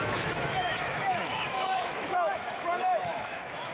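Basketball sneakers squeaking on a hardwood court and a basketball bouncing as play starts after the tip-off, over a steady crowd murmur. The short squeaks, heard several times, are the loudest sounds.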